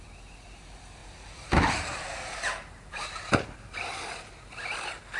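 Whine of an RC buggy's brushless electric motor (a 2150kv motor on a 4S battery) in short revving bursts that rise and fall. Two sharp knocks come about one and a half seconds in and about three and a half seconds in; the first is the loudest sound.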